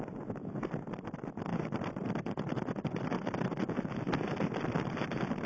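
Strong wind buffeting the microphone: a loud, rough rushing noise with scattered crackles.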